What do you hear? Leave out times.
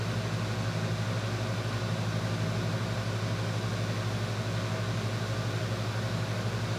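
Arc welding in progress.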